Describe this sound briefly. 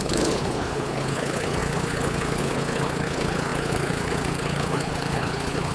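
A pressure washer's small single-cylinder gasoline engine is pull-started cold on choke, with a freshly cleaned carburetor.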